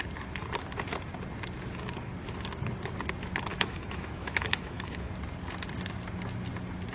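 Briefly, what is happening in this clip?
Crackling and rustling of a large decal sheet as it is unrolled and handled, many short irregular crackles, over a steady low hum.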